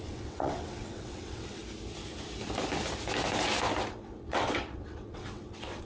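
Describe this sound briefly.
Epsom salt pouring from a glass bowl through a paper funnel into a glass jar, in short hissing rushes.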